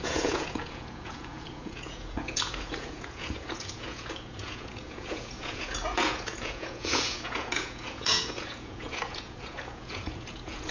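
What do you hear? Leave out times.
Eating sounds of noodle soup: noodles and broth slurped, with chewing and occasional sharp clicks of spoon and fork against the bowls.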